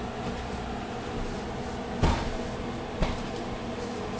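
Two sharp knocks about a second apart, over a steady kitchen hum.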